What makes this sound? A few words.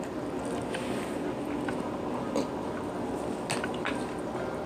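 clicks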